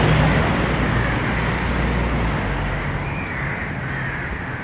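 Street traffic: a passing vehicle's engine hum and road noise fading away over the first couple of seconds, then birds calling a few times near the end.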